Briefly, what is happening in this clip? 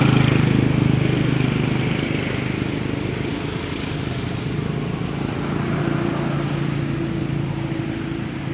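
Motor vehicles passing, engine hum and road noise swelling and fading.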